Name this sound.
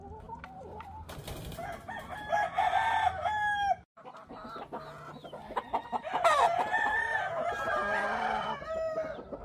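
chicken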